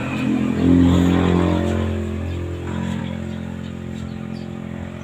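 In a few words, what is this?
vehicle engine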